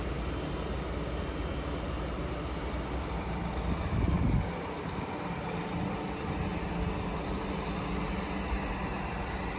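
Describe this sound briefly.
Steady low drone of idling bus diesel engines across the yard.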